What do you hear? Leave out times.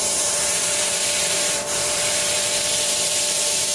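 Airbrush spraying paint.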